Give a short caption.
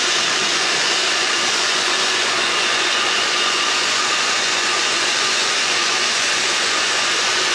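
Steady machinery noise from a freighter loading at an iron ore dock: an even, unbroken hiss with a few faint steady hums in it.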